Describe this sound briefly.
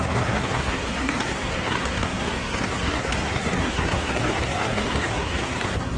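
Steady rain falling on the forest, with the light ticks of individual drops close by.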